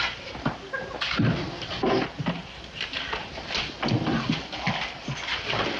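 High-heeled footsteps on a hard floor, an irregular run of taps and knocks, with a couple of louder thuds about one and one and a half seconds in.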